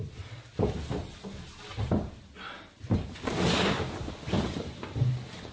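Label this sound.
table knocks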